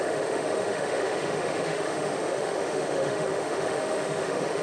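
Jeweller's gas torch burning with a steady hiss, its flame played over a ring's joint to heat the silver solder pallions until they melt.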